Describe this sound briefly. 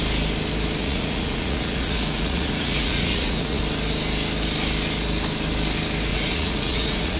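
Steady hum of a sheep-shearing machine running as a sheep is sheared.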